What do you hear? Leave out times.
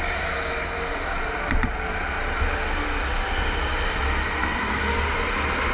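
Go-kart running: a steady low rumble.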